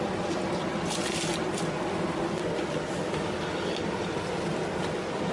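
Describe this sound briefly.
Washed long-grain rice tipped into a large aluminium pot of boiling water.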